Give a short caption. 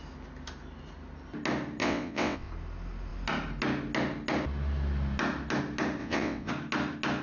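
A wood chisel struck with a mallet, chopping waste out of a dovetail joint.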